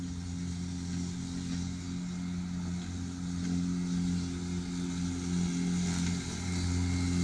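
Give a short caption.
Petrol rotary lawnmower engine running steadily under load through long grass.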